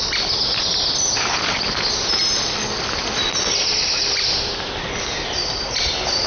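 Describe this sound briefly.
Great spotted woodpecker chicks begging for food from the nest, a high, continuous chattering that swells and fades in waves, with a few sharp clicks scattered through it.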